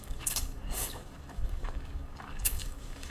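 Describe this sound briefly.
Flat noodles in sauce slurped and chewed close to the microphone, in short irregular bursts.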